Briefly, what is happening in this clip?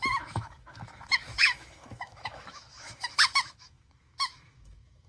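A dog playing with a plush squeaky toy: bursts of toy squeaks and scuffling come in clusters, with quick panting in between.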